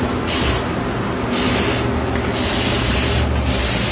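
Fine-mist spray bottle spraying water in several short hissing bursts, wetting a silkscreen stencil.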